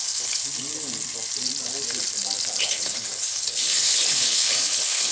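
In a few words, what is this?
frying steak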